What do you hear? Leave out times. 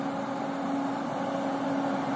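WAP-7 25 kV AC electric locomotive pulling away under power with a steady hum, the train rumbling on the rails.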